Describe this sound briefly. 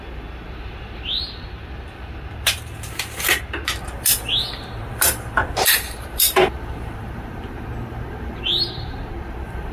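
Ratcheting PVC pipe cutter clicking as it is squeezed through half-inch PVC pipe.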